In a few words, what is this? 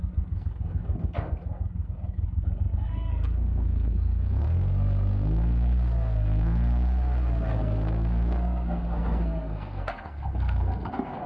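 dump truck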